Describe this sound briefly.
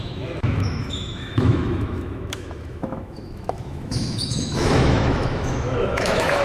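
Basketball bouncing on a hardwood gym floor, with players' voices calling out across the court, echoing in a large hall.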